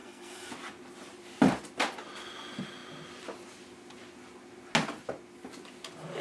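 Sharp knocks on a wooden tabletop as a DSLR camera body is set down, two close together about one and a half seconds in, then two more a few seconds later.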